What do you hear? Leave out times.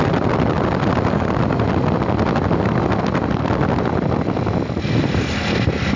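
Wind rushing over the microphone and road noise of a motorcycle travelling at speed, a steady loud rush.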